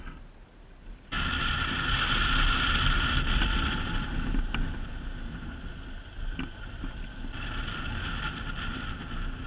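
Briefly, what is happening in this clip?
BMW GS boxer-twin adventure motorcycle riding a gravel road: wind rushing over the camera microphone with the engine running underneath and a few sharp clicks.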